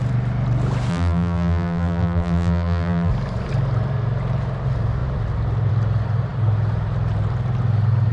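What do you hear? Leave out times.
Steady rush of flowing creek water with a low, wavering rumble of wind on the microphone.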